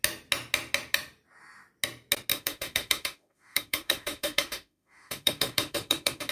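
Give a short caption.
Flat carving chisel cutting into wood.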